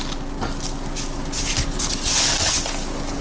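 Soft rustling and crinkling of a padded paper mailer and the paper inside it as they are handled and the contents are pulled out, in a few scattered bursts.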